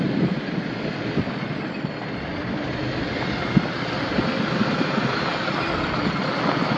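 The semi truck's 15-litre Cummins ISX15 six-cylinder diesel running steadily, with wind buffeting the microphone.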